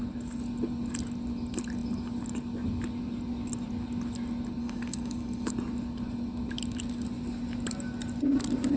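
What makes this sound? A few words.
chewing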